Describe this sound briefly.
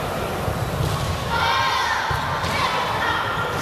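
Indoor volleyball play echoing in a sports hall.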